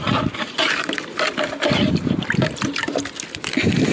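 Water sloshing and splashing irregularly in a plastic watering can as nematode powder is stirred into it by hand with a small plastic tray, mixing a stock solution.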